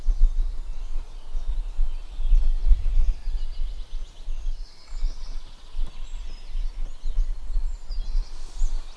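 Gusty wind rumbling on the microphone, with faint songbird calls in the background.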